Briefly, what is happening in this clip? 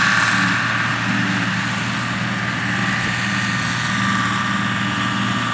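Diesel tractor engines working steadily under load as a John Deere 3050 pulls a trailed forage harvester chopping grass silage, with a steady high whine over the engine note.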